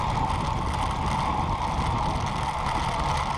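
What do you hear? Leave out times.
Steady wind rush and road rumble from a camera riding on a moving road bike.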